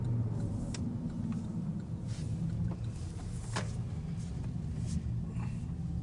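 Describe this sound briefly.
Porsche Panamera S's 4.8-litre V8 and road noise heard from inside the cabin as the car drives along at a steady pace, a low, even rumble.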